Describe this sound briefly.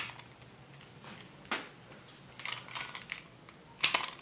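Plastic clicks and clatter from handling a plastic air-conditioner remote control as it is taken out of its wall holder.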